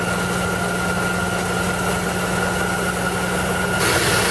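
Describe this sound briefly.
Airmobil 432 pneumatic drilling rig running, a steady machine noise with a constant high whine.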